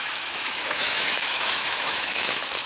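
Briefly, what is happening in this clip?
Leafy branches swishing and twigs snapping and crackling as people push through a dense thicket.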